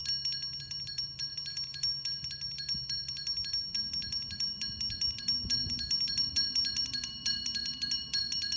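Metal bars of a tabletop sonic sculpture struck with mallets in a fast, dense run of strikes, several bright bell-like tones ringing on and overlapping. A faint low hum sits underneath.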